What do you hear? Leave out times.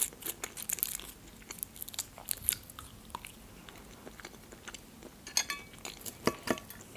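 Close-miked eating: a person chewing and biting into fried eggs with crunchy croutons, with many short crunches throughout.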